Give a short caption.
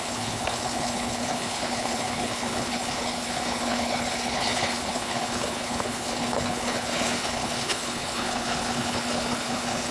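Steady hum and hiss of a miniature reef aquarium's running equipment, its pumps and circulating water.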